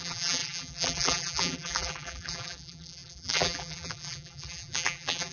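Paper wrapping rustling and crinkling as it is peeled and pulled off a bag strap, in irregular crackles with one sharper, louder crackle past the halfway point.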